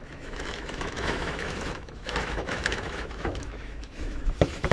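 Plastic sheeting being pulled back, rustling and crinkling irregularly, with a couple of sharp clicks near the end.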